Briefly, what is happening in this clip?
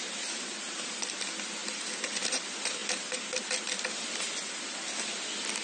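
Small plastic spice sachets crinkling and rustling as they are opened and shaken out over a bamboo tube.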